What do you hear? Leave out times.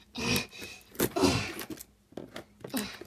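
A blade scraping and cutting at a cardboard box, in a few short scratchy bursts.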